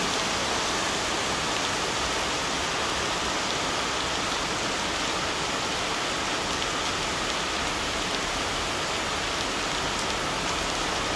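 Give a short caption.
Heavy rain pouring down as a steady, even hiss.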